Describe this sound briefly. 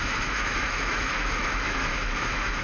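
Honda CBF500 parallel-twin running steadily at road speed, heard through a helmet-mounted camera, mixed with a constant rush of wind over the helmet.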